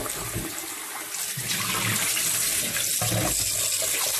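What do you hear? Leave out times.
Kitchen tap running into a glass bowl in a stainless-steel sink while raw beef slices are rinsed by hand.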